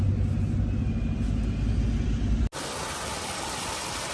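Steady low engine and road rumble inside a moving vehicle's cabin. It cuts off abruptly about two and a half seconds in and gives way to the even splashing of fountain water jets.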